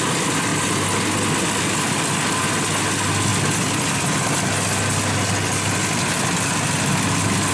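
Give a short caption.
Kubota DC-70 rice combine harvester running steadily while cutting rice: a continuous diesel engine drone under a broad, even mechanical whir from its cutting and threshing machinery.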